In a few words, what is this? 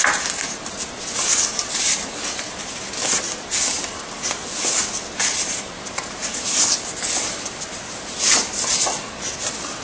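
flash cards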